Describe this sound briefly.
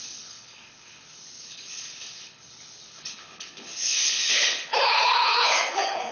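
Steel tape measure blade being pulled out and zipping back into its case, with a baby's laughter.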